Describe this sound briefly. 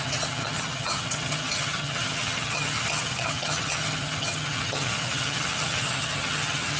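Water spinach sizzling in a thin, hot wok as fermented-tofu sauce is poured over it.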